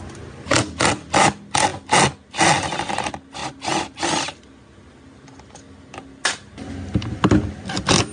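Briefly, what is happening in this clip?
Hand-tool work on a SOLO 423 power sprayer's parts: scattered clicks, knocks and light clatter of tools and small metal and plastic parts.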